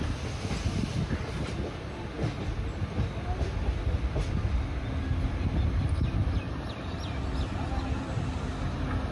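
Passenger train running, heard from the open doorway of a coach: a steady low rumble of the wheels on the rails with scattered sharp clacks and knocks. A faint steady hum joins in about halfway through.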